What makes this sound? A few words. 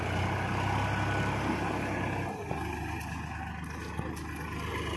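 tractor engine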